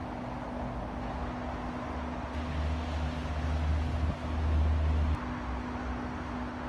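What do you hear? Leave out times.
Road traffic: vehicle engines running and passing, with a steady engine hum for the first part and a few louder vehicles swelling past.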